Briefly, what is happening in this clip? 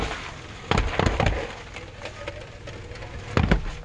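Car tyre rolling slowly over a row of sealed aluminium soda cans.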